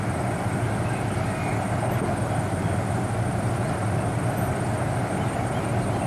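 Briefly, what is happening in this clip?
Distant steady drone of an Alsthom diesel-electric locomotive hauling a passenger train slowly over a trestle bridge, with a thin high whine above it.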